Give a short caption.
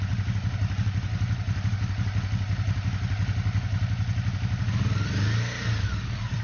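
Ducati Hypermotard 950's 937 cc Testastretta L-twin idling through Akrapovic twin slip-on silencers.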